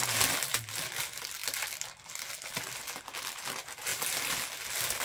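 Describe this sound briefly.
Paper and clear plastic wrapping crinkling and rustling as ceramic cups are unwrapped from a cardboard box.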